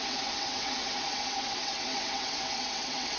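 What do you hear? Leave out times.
Steam hissing steadily from a stationary LMS Royal Scot class 4-6-0 locomotive, with a faint steady tone in the hiss.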